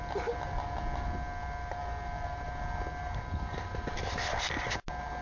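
Wind and handling rumble on a handheld camcorder microphone under a steady thin whine, with scattered small clicks. The sound cuts out for an instant about four and a half seconds in, then comes back with a loud knock.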